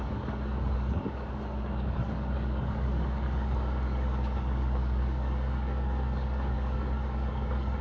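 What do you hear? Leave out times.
Tracked brush-cutting machine running steadily as it cuts bracken on a steep slope.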